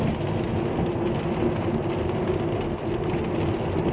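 Car driving on a rain-wet street, heard from inside the cabin: a steady mix of engine and tyre noise with a constant low hum.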